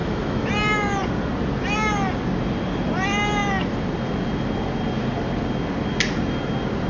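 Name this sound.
cat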